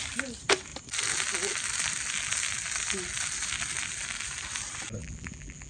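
Banana-leaf parcel of pearl spot fish sizzling on a hot flat pan over a wood fire. Two sharp clicks come as the parcel is handled at the start; the sizzle sets in abruptly about a second in and cuts off suddenly about five seconds in.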